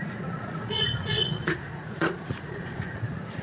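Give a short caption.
A heavy butcher's cleaver chopping through chicken meat and bone onto a wooden chopping block.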